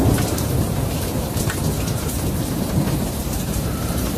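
Thunderstorm: a continuous low rumble of thunder with rain falling and pattering.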